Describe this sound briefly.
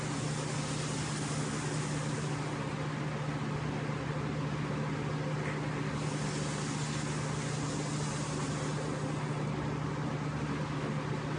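A steady low mechanical hum in the room, with three long soft airy hisses of vapour being drawn through and blown out from a Copper Phantom dripping atomizer.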